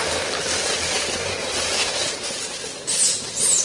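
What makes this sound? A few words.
animal squeak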